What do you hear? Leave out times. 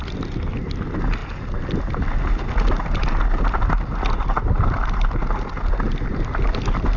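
Wind buffeting the action-camera microphone at speed, over mountain-bike tyres rolling on a wet dirt trail and the rattle and knocks of the bike over roots and bumps.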